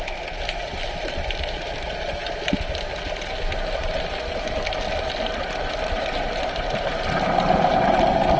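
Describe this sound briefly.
Motor heard through the water.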